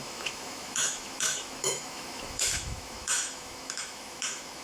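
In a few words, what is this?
cutlery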